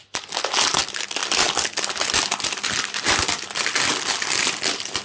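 Plastic packaging crinkling and rustling as it is handled, a dense, irregular run of small crackles.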